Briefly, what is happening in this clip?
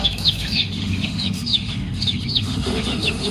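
A pen of young chickens peeping without pause.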